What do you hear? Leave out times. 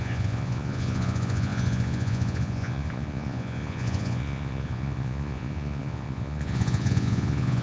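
Outdoor amusement-park ambience: a steady low rumble with faint distant voices.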